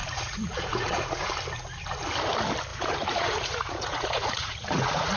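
Legs wading through shallow, muddy water, the water sloshing with many small splashes, busier in the second half.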